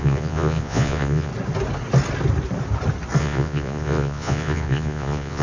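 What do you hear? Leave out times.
Wind buffeting the microphone in a steady low rumble aboard a small boat on open water.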